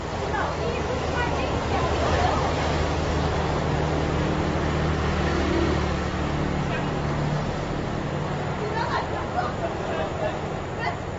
Ponso no Tao, Taiwan - On the coast
On the coast, Traffic Sound, Sound of the waves
Zoom H2n MS +XY
Taitung County, Taiwan, 28 October 2014